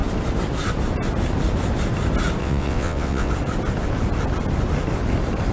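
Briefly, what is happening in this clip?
Graphite pencil rubbing and scratching across paper in repeated strokes as lines are sketched, over a steady low hiss.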